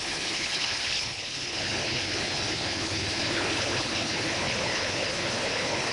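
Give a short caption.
Water jet from a hose spraying onto a concrete floor and brick wall as a pen is hosed down: a steady hissing splash.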